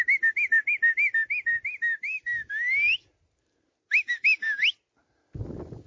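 A person whistling a quick run of short rising-and-falling notes, about four a second, that ends in an upward slide. After a short break the phrase comes again, shorter, with the same upward slide, and it cuts off suddenly.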